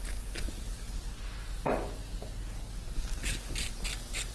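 A hand-twisted pepper grinder cracking peppercorns in short crunches, a couple just after the start and a quicker run of about six near the end. Under it, vegetables sizzle steadily on a hot flat-top griddle.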